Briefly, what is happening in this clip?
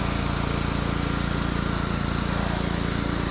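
Pressure washer running steadily: the motor's constant drone under the hiss of the water jet blasting dirt off a boat hull.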